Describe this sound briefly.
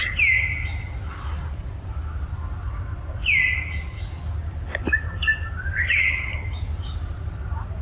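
Birds calling: many short chirps that sweep downward in pitch, repeated at irregular intervals, over a steady low background hum.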